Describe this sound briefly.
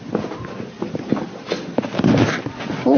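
Scattered thumps, knocks and footsteps as a child moves through an indoor obstacle course, with brief bits of a child's voice.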